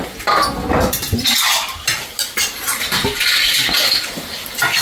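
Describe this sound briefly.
Metal serving tongs and plates clinking and clattering as food is served onto plates.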